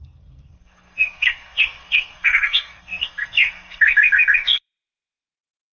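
A songbird singing close by: a string of sharp chirps, then a quick run of about five repeated notes near the end, after which it stops abruptly.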